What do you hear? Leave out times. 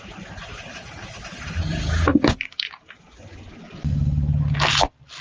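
Car tyre rolling onto an aluminium soda can and crushing it.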